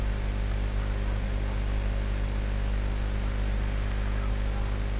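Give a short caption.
Steady low electrical mains hum with a few faint clicks.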